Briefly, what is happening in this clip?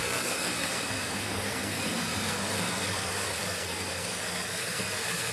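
Model train running along the layout's rails: a steady mechanical whir and rumble of the model locomotive's motor and wheels on the track.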